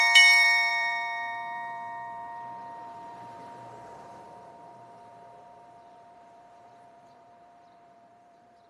Pl. de la Mairie, Aix-Noulette, France - carillon de Aix Noulettes
Aix Noulettes (Pas-de-Calais)
Carillon - place de la mairie
Suite de ritournelles automatisées programmées depuis la mairie